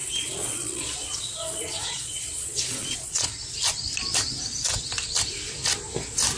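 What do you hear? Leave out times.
Hands kneading soft, wet semolina-and-flour dough in a clay bowl.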